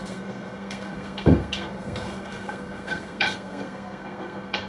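Wooden pestle knocking against a stone mortar while pounding chutney: one heavy thud about one and a half seconds in, with several lighter clicks and taps around it.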